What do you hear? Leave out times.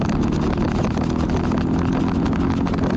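Briggs & Stratton LO206 four-stroke single-cylinder kart engine running at race pace, heard onboard.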